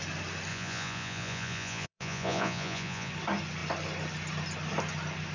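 Wooden spatula stirring a thick gravy in a pan, with a few knocks against the pan in the second half, over a steady low hum.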